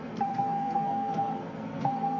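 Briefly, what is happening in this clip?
Morse code (CW) tone on a ham radio transceiver during 432 MHz moonbounce operating: one mid-pitched note keyed on and off in slow, regular groups of long dashes. A steady receiver hiss and hum runs underneath.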